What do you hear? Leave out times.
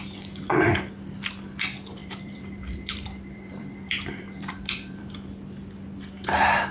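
A person chewing and swallowing the last of a meal close to the microphone: soft, scattered wet mouth clicks.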